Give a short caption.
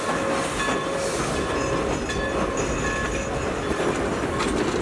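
Steam locomotive Everett Railroad No. 11, a 2-8-0, starting away with hissing steam.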